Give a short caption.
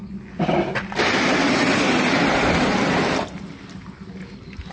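Garden hose spray nozzle spraying water against a car's door panel and wheel, an even rushing hiss that starts and stops as the trigger is squeezed and released.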